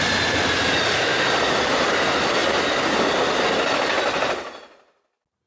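Amtrak passenger train with bilevel cars passing at speed over a grade crossing: a steady rush of wheel and rail noise with fast clickety-clack. It fades out quickly about four and a half seconds in, leaving silence.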